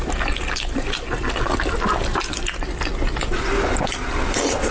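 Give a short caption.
Close-miked eating sounds: wet chewing and lip-smacking on spicy braised pork knuckle, with squelching, sticky crackles as plastic-gloved hands pull the sauce-covered meat and skin apart.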